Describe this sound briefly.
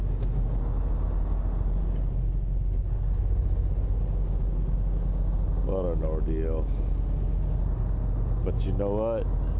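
Semi truck's diesel engine running steadily as the rig pulls away and gets under way onto the highway, heard from inside the cab as a steady low drone.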